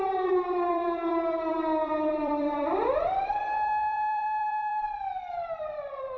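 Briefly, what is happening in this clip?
Japanese police patrol car siren wailing close by on an emergency run.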